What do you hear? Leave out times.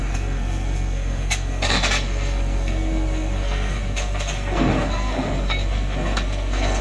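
Tracked excavator's diesel engine running steadily while its steel track links clank and clink as it crawls.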